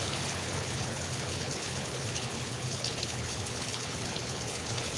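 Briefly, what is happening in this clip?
Steady rain with water gushing from a drain pipe onto wet pavement.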